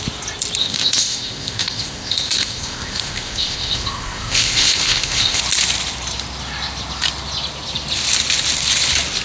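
Dry twigs snapping and dry leaf litter rustling as sticks are broken and swept together into a pile of kindling. A few sharp snaps stand out, the loudest about five and a half seconds in, between stretches of scratchy rustling.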